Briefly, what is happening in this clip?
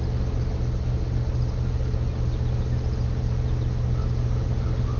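Steady low hum with a few even higher tones, unchanging throughout.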